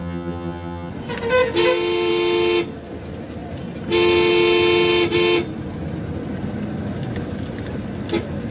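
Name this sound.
car horn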